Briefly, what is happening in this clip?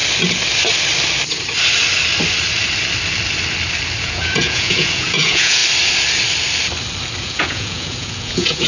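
Food sizzling and frying in a stainless steel wok while a metal ladle stirs and scrapes it.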